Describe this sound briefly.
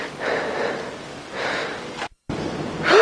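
A person's soft breathy noises in several short stretches.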